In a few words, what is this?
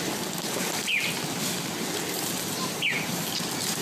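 bird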